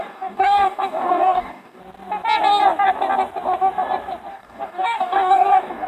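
A flock of trumpeter swans calling: nasal, horn-like honks overlapping in irregular bursts, with a short lull about two seconds in.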